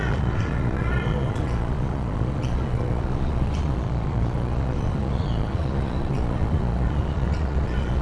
Currumbin QLD, Australia - Morning sounds in the garden
This was recorded in my garden in the morning in March. It was a warm, slightly overcast & windy morning. Birds, kids walking to school, traffic, wind chimes and a moth flying passed the microphone at 1:42 and 1:48. Recorded on a Zoom H4N.
27 March 2015, 08:45